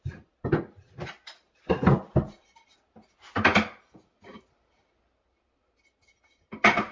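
Knocks and clatter of wood pieces and tools being handled and set down: a string of separate bangs with pauses between, the loudest about one and a half and three and a half seconds in and again near the end, with a quiet spell before that last one.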